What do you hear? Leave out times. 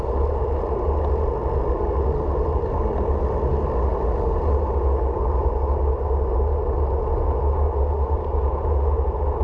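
Steady running noise of a vehicle on the move, a continuous low rumble with a broad rushing hiss above it and no change in pace.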